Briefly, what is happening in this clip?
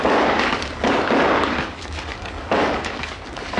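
Battle gunfire and explosions.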